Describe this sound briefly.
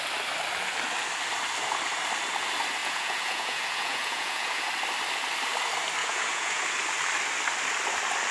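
Water gushing steadily from the open end of a borehole pump's discharge pipe and splashing across the ground. The pump is a 110 kW VALERGON submersible delivering its full flow.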